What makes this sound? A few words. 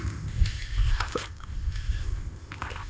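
fish splash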